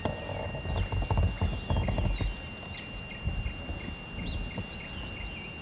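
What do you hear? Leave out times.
Birds chirping and calling in the background over a steady high whine from the camcorder.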